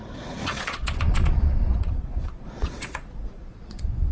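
Scattered clicks from a computer keyboard and mouse while a program's menus are being worked, a few separate clicks a second or so apart, over a faint low rumble.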